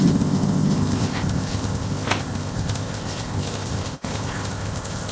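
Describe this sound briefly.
Pork loin chops sizzling gently on a charcoal grill grate, with the lit charcoal crackling in small, scattered pops under a steady hiss.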